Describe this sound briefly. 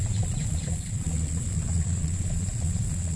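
A steady, high-pitched chirring of insects over a low, steady rumble.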